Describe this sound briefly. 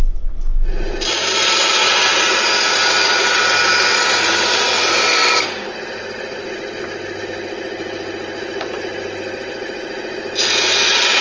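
A tool working wood with a rasping, rubbing sound.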